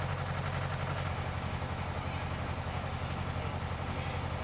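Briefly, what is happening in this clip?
Fire truck's engine idling, a steady low pulsing hum.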